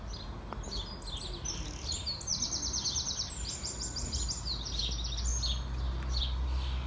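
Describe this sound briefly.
Small songbirds chirping over a steady low rumble.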